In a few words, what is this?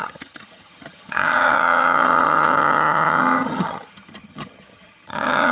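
buffalo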